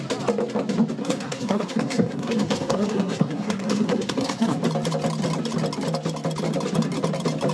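Akom drum ensemble playing a fast, dense rhythm of hand-drum strokes, with crowd voices underneath.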